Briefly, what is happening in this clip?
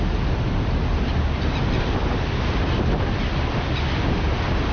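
Steady rush of churning water in a passenger ferry's wake, with wind buffeting the microphone and a low rumble underneath.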